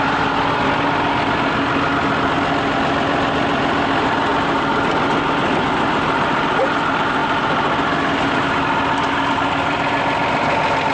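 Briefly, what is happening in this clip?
Renault S170 fire truck's diesel engine idling steadily, heard close to the chassis.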